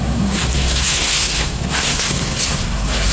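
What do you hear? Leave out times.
Dry leaves and grass rustling and crunching, with a few brief crackles.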